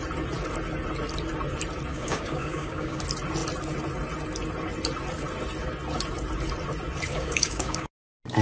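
A tap running in a thin stream onto a kitten's head and into the sink: steady splashing water with scattered drips. It cuts off suddenly shortly before the end.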